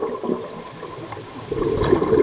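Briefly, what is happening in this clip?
Scuba diver breathing through a regulator underwater: a short hissing inhale.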